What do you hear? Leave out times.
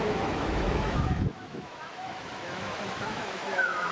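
Steady rushing of flowing water with the indistinct chatter of other people.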